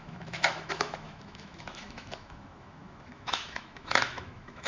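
Parcel packaging being unwrapped by hand: plastic wrap and cardboard rustling and crinkling in several short bursts, the loudest coming in the last second and a half.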